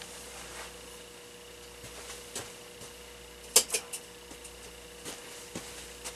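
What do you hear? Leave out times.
Handling noise.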